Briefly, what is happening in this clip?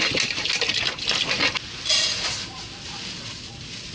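Rice being washed by hand in a small metal pot: water swishing, trickling and being poured off, with short knocks of hand and pot against the metal.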